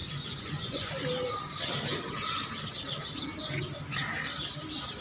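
Domestic pigeons cooing softly, with faint bird chirping.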